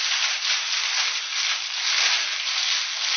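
Thin plastic gloves crinkling and rubbing against hair in irregular rustles as the locs are handled and parted.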